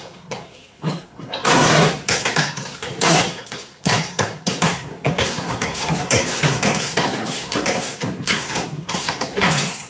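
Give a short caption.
Metal parts and bolt hardware being handled during assembly.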